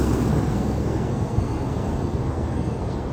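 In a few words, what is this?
traffic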